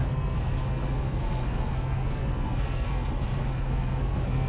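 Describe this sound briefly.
A short bus's engine and road noise heard from inside the cabin while cruising on the highway: a steady drone and rumble.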